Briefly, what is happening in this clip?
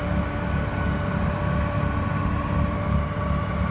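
Volvo wheel loader's diesel engine working hard while driving a front-mounted snow blower that throws snow into a dump trailer.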